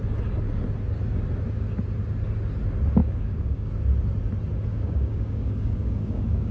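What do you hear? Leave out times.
Low, steady rumble of a car engine running at low speed, heard from a slowly moving car.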